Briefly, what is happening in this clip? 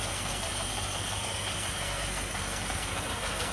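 Single-cylinder diesel engines of công nông farm dump trucks running steadily at close range.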